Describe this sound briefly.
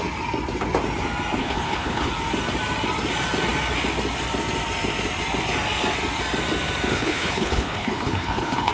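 Steady mechanical running noise with a faint steady tone and a few sharp clicks.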